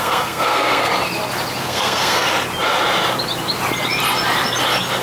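Small birds chirping here and there, over soft rushing swells close to the microphone about once a second.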